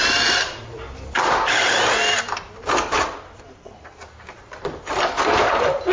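Cordless drill running in two short bursts of about a second each, its motor whine sliding in pitch as it backs out the fender's 10 mm bolts. A few knocks and rattles follow.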